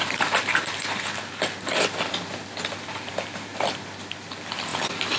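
Nylon webbing straps and pouch flaps of an olive-green military-style vest being handled, making faint scattered clicks and rustles, with a longer, louder rasp near the end.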